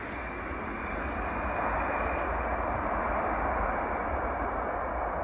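Ryanair Boeing 737 MAX 8-200's jet engines running as it lands, a steady rushing roar that grows louder about two seconds in and holds.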